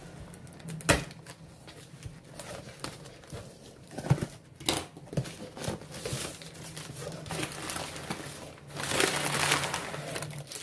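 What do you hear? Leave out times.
A cardboard shipping box being unpacked: a box cutter slitting the packing tape, cardboard flaps pulled open, and packing material crinkling and rustling as boxed items are lifted out, with scattered knocks as things are set down on a table.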